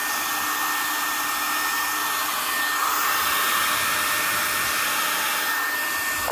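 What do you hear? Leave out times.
Aniekin 1875-watt ionic hair dryer running: a steady rush of air with a high motor whine.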